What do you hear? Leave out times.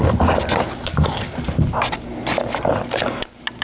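Boston terrier chewing and mouthing its toys: a tennis ball and a plush squeaky toy.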